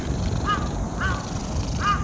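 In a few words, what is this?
bird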